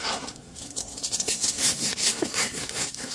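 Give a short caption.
Hand saw cutting a thin wooden branch in quick back-and-forth strokes.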